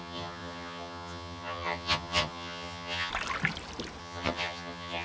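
Small boat on open water: water lapping at the hull, with scattered knocks and clicks against the boat. About two seconds in comes one short, high, rising-and-falling voice sound.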